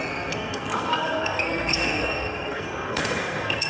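Badminton doubles rally in a large hall: sharp racket strikes on the shuttlecock at the start and about three seconds in, with short high squeaks of players' shoes on the court floor in between, over background chatter.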